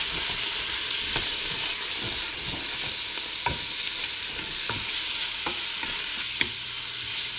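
Beef cubes and onions sizzling in oil as they brown in a stainless steel stockpot, a steady hiss, while a wooden spoon stirs them and knocks lightly against the pot every second or so.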